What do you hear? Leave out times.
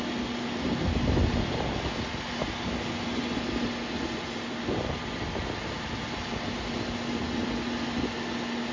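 Diesel engines of a JCB telescopic loader and a tractor-drawn feed mixer wagon running, a steady engine drone with several louder swells as the loader lifts and tips silage.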